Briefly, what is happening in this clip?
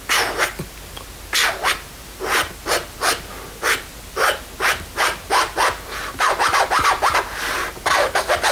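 A person beatboxing into a cupped hand.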